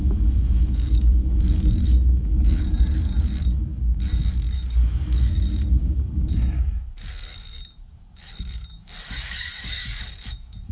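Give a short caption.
Fishing reel drag ticking out line in repeated bursts as a big hooked redfish pulls against the bent rod.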